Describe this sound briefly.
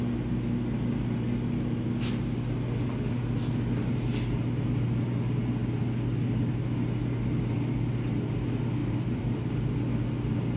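Steady low mechanical hum with a haze of air noise, from shop equipment running while a compressed-air powder-coating gun sprays.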